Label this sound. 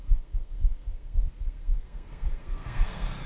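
microphone noise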